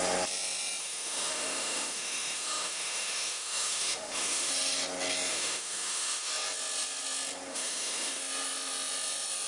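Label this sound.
grinder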